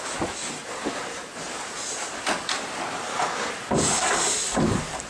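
An interior door being shut by its knob: two thuds about a second apart near the end, after a few light clicks.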